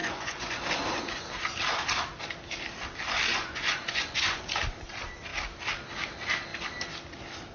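Silicone spatula stirring dry sugar and cornstarch in a stainless steel saucepan: faint, gritty scraping strokes in quick, irregular succession.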